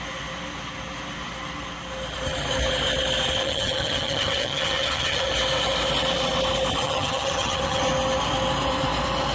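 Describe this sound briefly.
HO scale model freight train of tank cars and boxcars rolling along the track, a steady clicking and rattling of the small wheels over the rails with a faint steady hum.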